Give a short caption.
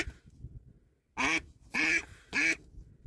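Domestic duck quacking over and over in loud, quick runs of quacks with short pauses between the runs.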